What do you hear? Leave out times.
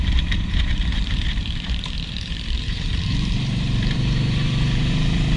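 Motorcycle engine running at road speed, heard from the bike itself, under steady wind rush over the microphone.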